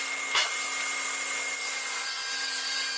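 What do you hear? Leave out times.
A table saw runs and cuts plywood.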